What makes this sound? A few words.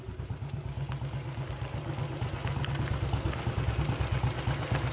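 motorcycle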